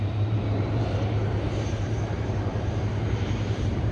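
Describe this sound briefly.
Lockheed Martin F-35A Lightning II's single F135 turbofan jet engine running at taxi power.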